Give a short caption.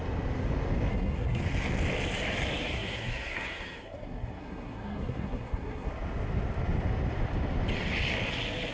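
Steady low road rumble and wind noise from a vehicle following a downhill longboarder, swelling and easing with speed.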